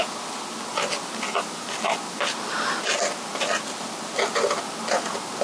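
Paint-marker tip dabbing dots onto watercolour paper: a string of faint, irregular taps, about two or three a second.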